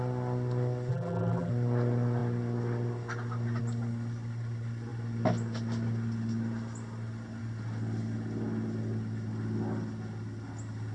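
Steady low drone of a propeller airplane passing overhead, its pitch sinking slightly, with faint chicken sounds underneath. A single sharp click about five and a half seconds in.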